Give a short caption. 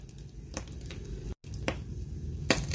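Catfish sizzling on a wire grill over hot charcoal, with sharp pops and crackles.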